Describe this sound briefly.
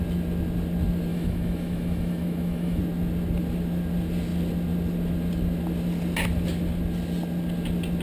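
Wall-mounted room air conditioner running with a steady hum.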